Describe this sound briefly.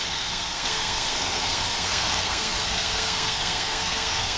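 Sliced onions and diced bacon sizzling in olive oil in a frying pan, with metal tongs clicking and scraping against the pan as they are stirred.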